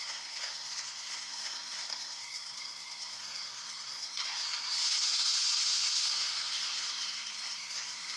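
A car engine running out of sight, rising to a louder swell about four and a half seconds in that lasts about a second and a half before easing back.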